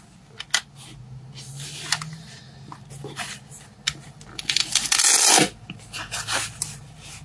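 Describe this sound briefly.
Hands handling a leather camera pouch and the camera: scattered clicks and rustles.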